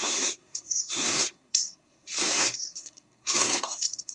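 Thread being pulled through the stitching holes of card pages in four long swishes, each about half a second, roughly one a second, with faint high squeaks between pulls.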